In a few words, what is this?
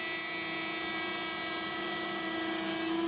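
router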